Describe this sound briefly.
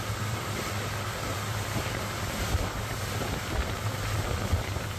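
Suzuki 150 hp outboard motor running steadily at speed while towing, a constant low hum under the rush of churning wake water and wind buffeting the microphone.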